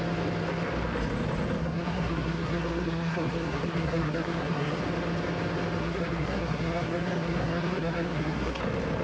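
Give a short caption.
Hi-Ranger 5TC-55 bucket truck's engine running with its hydraulic system working as the controls at the rear are operated.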